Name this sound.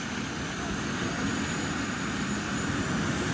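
car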